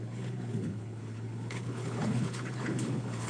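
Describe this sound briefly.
A Jeep's engine pulls steadily under throttle through deep mud and water.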